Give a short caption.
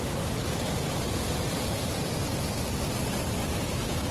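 Loud, steady rush of a fast, rain-swollen river tumbling over rocks close below a waterfall, the water running muddy brown.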